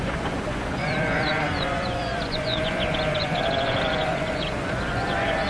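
Ewe lambs bleating faintly, several wavering calls overlapping, from about half a second in until near the end.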